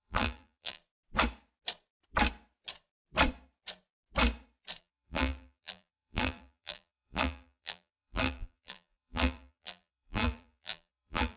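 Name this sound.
clock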